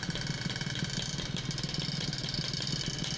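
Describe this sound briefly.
Motor scooter engine running steadily while riding, with a rapid ticking beat from the engine over the road and wind noise.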